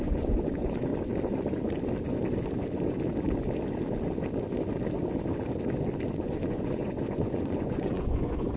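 White powder, taken to be quicklime, slaking in a metal basin standing in pond water, bubbling and seething steadily like a boil.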